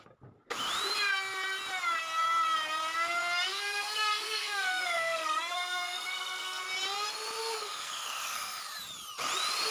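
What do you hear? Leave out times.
Handheld trim router starting up and cutting along the edge of a wooden cabinet door: a high motor whine whose pitch dips and wavers as the bit takes the wood.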